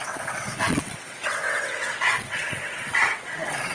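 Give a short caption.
Two dogs, a yellow Labrador and a black-and-tan dog, vocalizing during a tug-of-war over a stick: repeated whines and yips with a few short barks.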